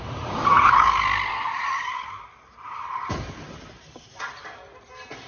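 Car tyres squealing in a skid for about two seconds, then a shorter squeal and a sudden sharp bang a little before three seconds in.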